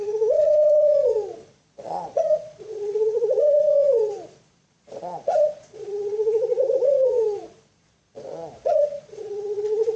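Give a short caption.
Young puter pelung, a Barbary dove bred for its long coo, cooing in its cage.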